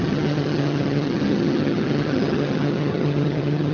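Steady low droning hum with a hiss over it, unbroken and even in level, with no separate knocks or voices.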